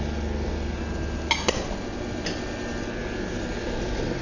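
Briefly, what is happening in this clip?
Chopped paprika tipped from glass bowls into a stainless-steel pot.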